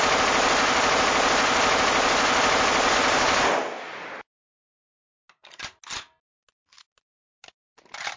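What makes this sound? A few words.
machine gun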